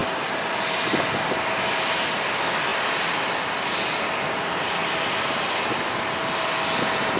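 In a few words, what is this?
jet engine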